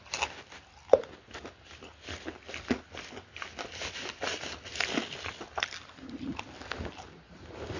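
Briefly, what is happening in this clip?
Handling noises: scattered light clicks and knocks.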